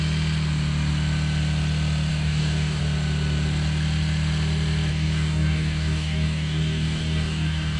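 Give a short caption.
Scale RC truck running with a steady, deep, diesel-like engine drone that stays at one pitch.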